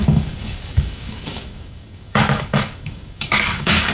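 Scissors snipping through the fasteners that hold a toy horse to its cardboard packaging: several sharp snips at irregular intervals, with handling rustle between them.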